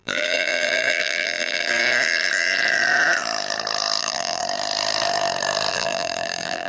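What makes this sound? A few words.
burp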